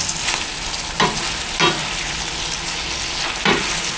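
Spinach and artichoke hearts sizzling in butter in a stainless steel skillet as they are stirred with a wooden spoon. Three sharp knocks of the spoon against the pan, the loudest a little under two seconds in.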